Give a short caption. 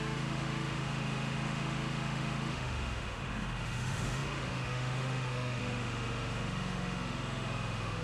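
Cub Cadet LGT1054 lawn tractor engine running steadily after starting.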